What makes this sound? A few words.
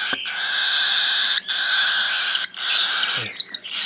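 cockatiel chick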